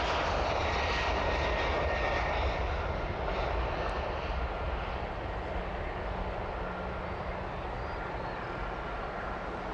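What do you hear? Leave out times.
Airbus A320 jet engines whining at low power as the airliner taxis past.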